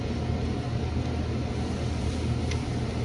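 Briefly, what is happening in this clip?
Pizza dough being kneaded by hand on a countertop.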